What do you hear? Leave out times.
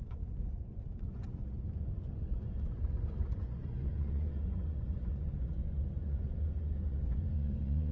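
Mitsubishi four-wheel drive under way, a steady low engine and road rumble heard from inside the cabin.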